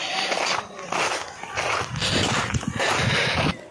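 Footsteps on a dry dirt trail strewn with dead leaves and twigs, about two steps a second.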